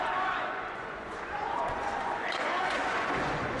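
Ice rink sounds during live play: indistinct voices calling out in the rink, and one sharp clack of hockey stick and puck about two and a half seconds in.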